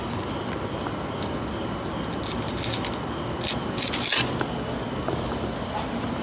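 Crickets trilling steadily at a high pitch in night-time ambience. A few short clicks or scrapes sound about halfway through, one of them much louder than the rest.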